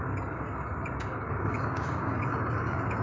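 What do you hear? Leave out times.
Inside a vehicle's cabin.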